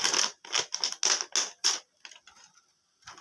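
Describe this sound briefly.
Small red plastic toy knife and spoon being handled.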